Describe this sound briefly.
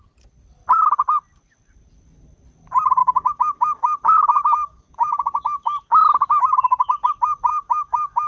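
Zebra dove (perkutut) cooing.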